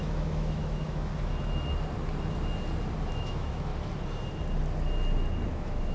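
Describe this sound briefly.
Tractor-trailer truck reversing slowly: its reversing alarm beeps at an even rate over the steady low running of the diesel engine, with a few short clicks now and then.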